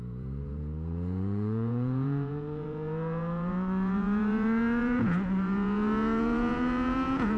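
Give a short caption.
2018 Yamaha MT-09's three-cylinder engine and exhaust under way: it runs at low revs.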